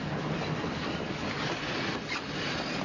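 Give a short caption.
Sound-equipped HO scale model steam locomotive.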